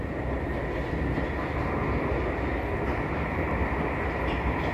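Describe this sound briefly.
U-Bahn train running through the underground station.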